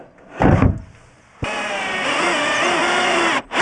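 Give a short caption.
Knocks and thuds as a plastic water tank and wooden parts are handled and set in place.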